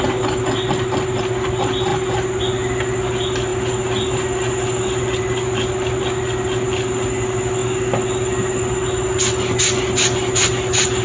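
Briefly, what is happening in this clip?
Small brush scrubbing watch movement parts in liquid in a metal tin, with faint soft ticks over a steady hum and hiss.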